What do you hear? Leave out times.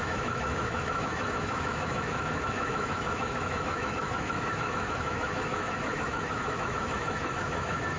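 Yongwon SP300 Super Cone crusher (medium type) running at 1050 rpm while crushing gravel fed in through its chute: a loud, steady mechanical din.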